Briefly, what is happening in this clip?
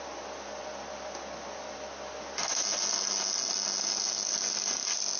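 Electric arc welding on steel box section: two crackling weld runs.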